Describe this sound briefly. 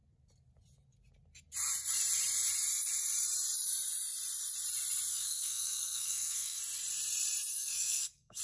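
Aerosol cleaner can spraying onto a carbon-clogged EGR valve to dissolve the deposits.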